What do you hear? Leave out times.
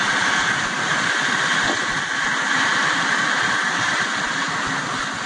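Steady road noise inside a car's cabin while driving on a snow-covered road: a constant hiss of tyres and engine.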